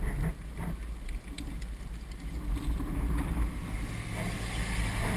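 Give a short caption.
Child bike trailer rolling on asphalt behind a bicycle, heard from inside the trailer: a steady low rumble of the wheels and wind on the microphone, with frequent rattles and knocks from the trailer frame over bumps.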